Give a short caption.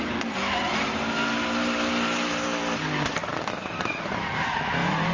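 Drift cars sliding in tandem: engines revving up and down over and over while the tyres squeal through long slides.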